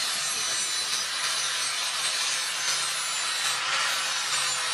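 Electric angle grinder with an abrasive disc grinding the flat of a steel knife blade: a steady, harsh grinding hiss of disc on steel, with the motor's faint even whine beneath it.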